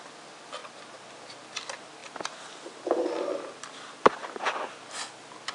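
Wooden pieces of a Nina Ottosson Dog Fighter puzzle clicking and knocking lightly as a dog noses and shifts them, with a short rustle about three seconds in and one sharper knock just after four seconds.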